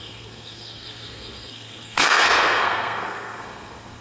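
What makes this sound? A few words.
gunshot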